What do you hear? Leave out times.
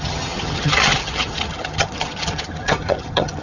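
Bubble wrap and cardboard packaging rustling and crackling as they are handled and pulled off an oven door.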